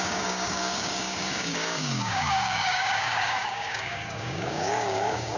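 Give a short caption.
Drift cars sliding through corners: engines revving hard, rising and falling with each slide.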